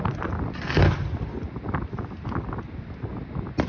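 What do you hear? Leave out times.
Professional fireworks display: aerial shells firing and bursting in a rapid string of sharp bangs.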